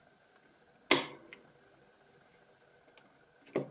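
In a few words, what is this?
phone parts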